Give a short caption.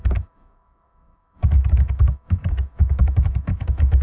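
Typing on a computer keyboard.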